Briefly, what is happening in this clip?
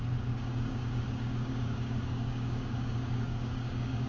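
Steady low machine hum at an even level.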